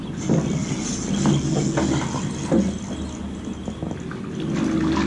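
Water splashing and sloshing around a small boat while a hooked perch is reeled in, with a steady low hum underneath and a few short knocks.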